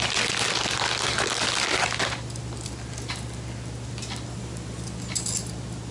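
Crinkling and rustling, like thin plastic packaging being handled, for about two seconds. After that there is only a low steady hum, with two faint clicks late on.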